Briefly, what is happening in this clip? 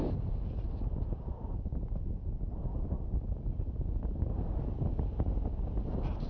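Wind buffeting a camera microphone in paragliding flight.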